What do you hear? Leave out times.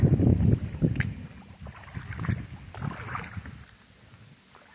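Paddle strokes in lake water beside a small coracle.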